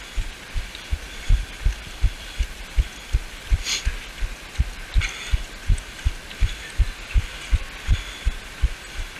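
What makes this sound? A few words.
footsteps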